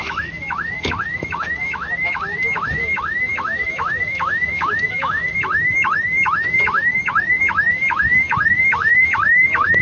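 A car alarm sounding, repeating a quick rising whoop about three times a second, growing a little louder near the end.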